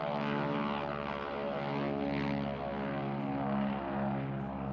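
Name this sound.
propeller airplane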